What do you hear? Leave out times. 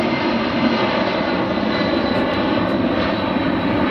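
Jet noise from a C-32, the military Boeing 757, climbing out after takeoff.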